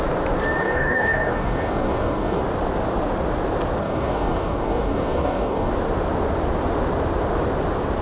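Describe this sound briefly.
Night insects chirping faintly in short high ticks over a steady rushing noise.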